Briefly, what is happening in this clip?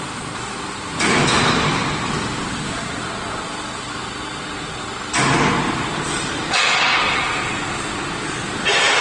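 Workshop machine noise around a hydraulic oil press at work.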